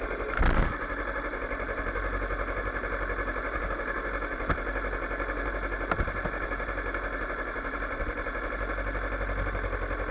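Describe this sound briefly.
Kawasaki Ninja 250R parallel-twin engine idling steadily.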